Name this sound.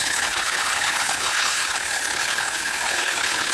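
chainsaw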